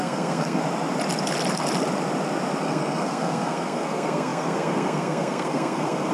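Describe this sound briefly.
Steady rush of stream water, with a few brief splashes as a hooked rainbow trout thrashes at the surface while it is taken by hand.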